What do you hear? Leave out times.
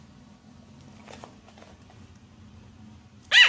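Small fluffy puppy yapping.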